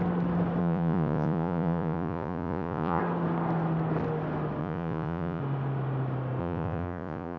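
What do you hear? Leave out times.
Honda CBR650R inline-four engine running under way over wind noise. Its note holds steady.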